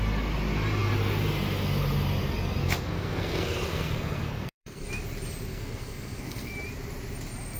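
Tour coach's diesel engine running as it passes close by, amid road traffic. A sharp short hiss comes just before three seconds in. The sound breaks off briefly a little past halfway, then quieter passing traffic follows as another coach goes by.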